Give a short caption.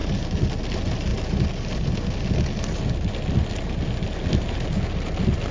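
Heavy rain drumming on a car's roof and windscreen, heard from inside the car: a dense, uneven patter of drops.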